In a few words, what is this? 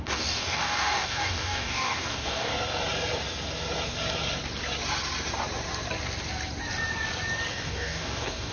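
hose spray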